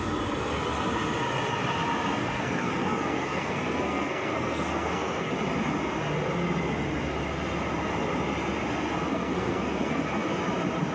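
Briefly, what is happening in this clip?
Diesel-hauled passenger train passing at close range.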